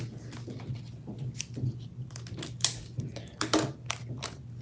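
Light clicks and soft plastic rustles of trading cards being handled and slid into sleeves, irregular, over a steady low hum.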